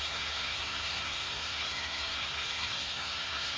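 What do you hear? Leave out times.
Steady hiss over a low hum.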